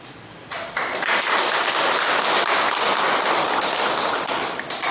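A small group of people clapping. The clapping starts about a second in and tails off near the end.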